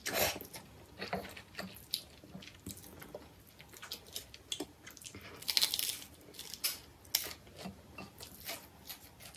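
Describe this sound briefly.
Close-miked eating sounds: chewing a mouthful of spicy black bean ramen noodles, with many short clicks of wooden chopsticks against a ceramic bowl and a few louder bursts of noise.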